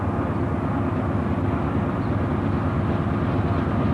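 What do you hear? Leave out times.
GE C44-9W diesel locomotives pulling an auto-rack freight train, heard approaching: a steady engine drone with a couple of steady tones that grows evenly louder as the train nears.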